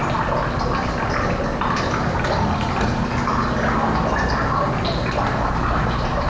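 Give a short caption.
Water trickling and dripping from a small courtyard wall fountain, a steady patter of many small splashes.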